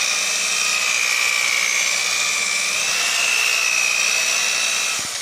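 Rotary polisher spinning a foam pad against a painted truck door, polishing the clear coat with cutting compound. A steady high motor whine, its pitch rising a little about three and a half seconds in, then winding down near the end as the polisher is lifted off the panel.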